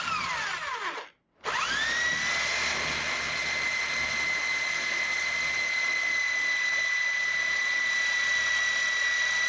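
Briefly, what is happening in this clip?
Electric drill boring into a particleboard desktop.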